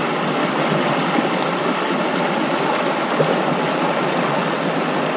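Steady rush of river water running past a drifting boat.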